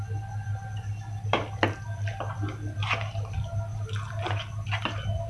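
A metal spoon stirring raw chicken pieces through thick, wet green masala paste in a ceramic bowl. Soft wet squelching comes with scattered sharp clicks of the spoon against the bowl, over a steady low hum.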